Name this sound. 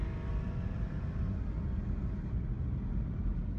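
car engine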